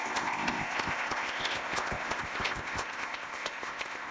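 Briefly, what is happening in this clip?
Theatre audience applauding.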